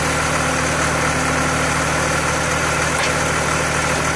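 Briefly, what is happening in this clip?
The engine of a rail-mounted railroad tie inserter runs steadily.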